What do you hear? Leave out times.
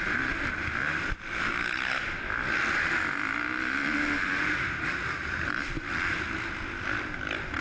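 Dirt bike engine heard on board from the rider's helmet, revving up and down repeatedly with the throttle through the turns and straights of the track.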